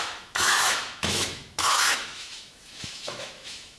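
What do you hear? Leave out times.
Steel trowel spreading and smoothing wet architectural concrete plaster on a wall.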